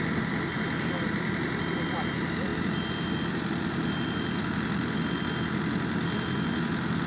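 Engine-driven core-drilling rig running steadily on a bridge deck while cutting core holes. A faint high tone comes and goes about once a second over the engine noise.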